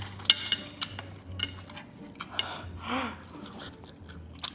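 Close-miked mouth sounds of a person eating spicy fire noodles: wet clicks and smacks as she chews, with a longer slurp of noodles about two and a half to three seconds in.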